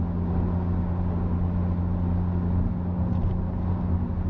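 Volkswagen Jetta TSI's turbocharged four-cylinder engine and tyres droning steadily, heard from inside the cabin at cruising speed.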